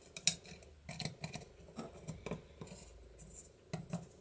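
Small steel parts of an opened door bolt lock's mechanism handled by hand: scattered light metallic clicks, taps and scrapes, the sharpest about half a second in.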